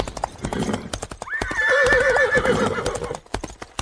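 Horse hooves galloping in a quick run of hoofbeats. About one and a half seconds in, a horse gives a wavering whinny that lasts about two seconds.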